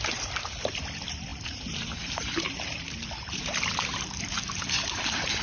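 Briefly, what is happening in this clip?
Pond water trickling and lapping, with scattered small splashes.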